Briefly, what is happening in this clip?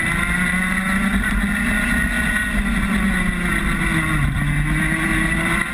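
Rotax Max 125 cc single-cylinder two-stroke kart engine heard onboard at speed, its pitch climbing along each straight and dropping off into each corner, again and again.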